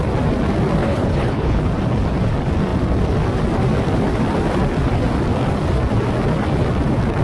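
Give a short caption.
Motorcycle riding, heard from a camera mounted on the bike: steady engine and wind noise.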